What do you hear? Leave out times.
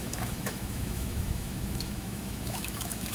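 Electric potter's wheel running with a steady low hum while wet clay turns on it.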